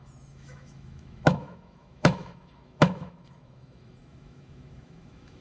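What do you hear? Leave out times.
Hammer blows on a wooden board braced against a plastic snap-jacket piling sleeve, knocking the jacket down onto the piling.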